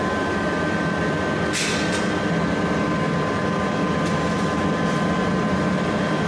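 Steady mechanical hum of room background noise, with a faint high whine, and a brief click about two seconds in.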